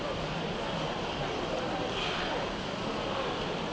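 Steady background chatter of many voices in a large, busy hall, with no single voice standing out.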